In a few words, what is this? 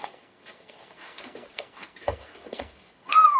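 whistling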